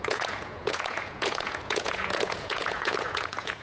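Hand claps in a quick, irregular series, a few sharp claps a second.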